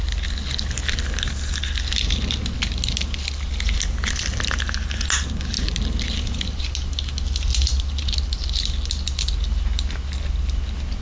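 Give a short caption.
Close-miked ASMR handling sounds: faint crinkly crackling and rustling right at a binaural microphone, with a few sharp clicks.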